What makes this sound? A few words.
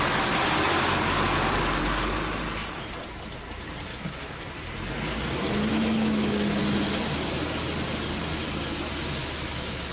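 diesel engine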